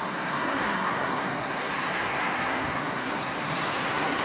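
A car and then a small van driving past close by on a street: steady engine hum and tyre noise.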